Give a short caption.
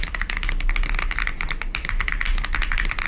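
Continuous fast typing on an Akko ACR Pro Alice Plus mechanical keyboard fitted with lubed Akko Jelly Pink linear switches, with an aluminum plate and Poron plate foam: a dense run of key clicks.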